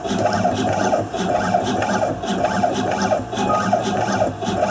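Home-built coil winding machine running a winding cycle, its motors whining in a quick repeating pattern as it winds 0.14 mm copper wire onto the source coil of a Husqvarna SM/TE610 alternator stator.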